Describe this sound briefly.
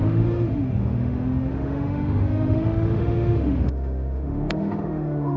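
Car engines heard from inside the cabin under hard acceleration, in three short clips one after another: a BMW, a Volkswagen Golf and a Subaru Impreza WRX STI. The engine pitch climbs and falls back sharply at each upshift.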